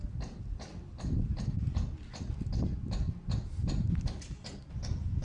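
Steady rhythmic ticking, about four sharp clicks a second, over a low rumble that swells and fades.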